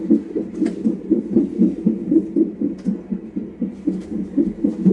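Fetal heart monitor's Doppler speaker playing the baby's heartbeat as a fast, even whooshing pulse, about two and a half beats a second.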